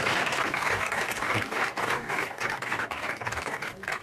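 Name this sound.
applause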